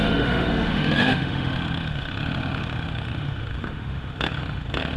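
Off-road dirt bike engine running along a dirt trail. After a brief louder burst about a second in, its note falls gradually as the bike slows. Two sharp knocks come near the end.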